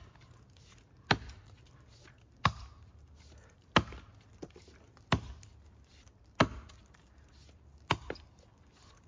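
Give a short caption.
Axe blows biting into the trunk of a standing tree, cutting a side notch.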